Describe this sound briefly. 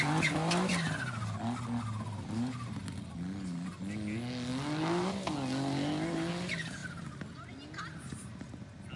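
Suzuki Jimny off-roader's engine revving up and dropping back again and again as it drives a dirt competition course.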